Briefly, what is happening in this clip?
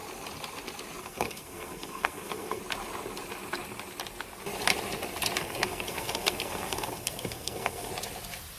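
OO gauge model train running: a small electric motor hums while the wheels of the locomotive and four-wheeled wagons click irregularly over rail joints and points.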